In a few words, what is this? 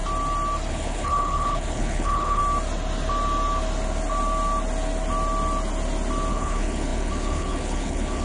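road roller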